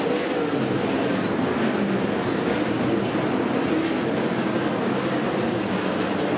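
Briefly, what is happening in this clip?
A field of World of Outlaws winged sprint cars running laps on a dirt oval, their 410 methanol V8s blending into one loud, steady engine din heard from the grandstand.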